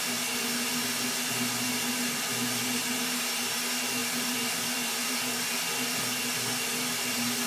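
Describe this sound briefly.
Rat Rig V-Core 3 3D printer running a fast print: a steady whir and whine from its Delta blower cooling fan and stepper motors as the toolhead makes rapid high-acceleration moves, with no let-up.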